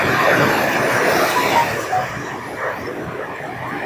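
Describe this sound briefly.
Busy street traffic dominated by motorbikes and scooters passing close by, their small engines swelling and fading as each goes past.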